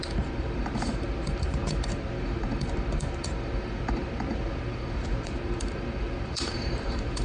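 Sparse keystrokes on a computer keyboard: single clicks and short runs with pauses between them, one noticeably louder key about three-quarters of the way through.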